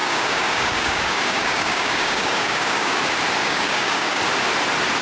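A steady, even hiss with no shot, click or knock standing out.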